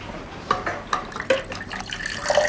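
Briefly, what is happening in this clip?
Water poured from a thermos flask into a cup.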